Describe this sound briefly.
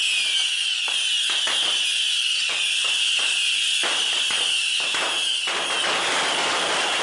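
A barrage of bottle rockets from a beehive fireworks rack: a steady high shriek under a rapid, uneven string of cracks and bangs.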